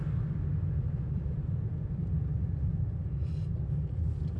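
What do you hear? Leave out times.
Car driving, heard from inside the cabin.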